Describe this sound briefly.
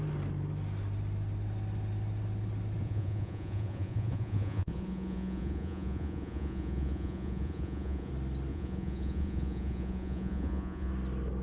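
Three-cylinder Yanmar diesel of a C25R rubber-tracked dumper running under way, its engine note stepping to a new pitch several times.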